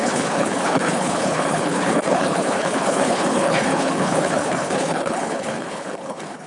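Electric Badger tracked bucket loader running and digging into a pile of broken rock: a steady, dense mechanical noise that fades out near the end.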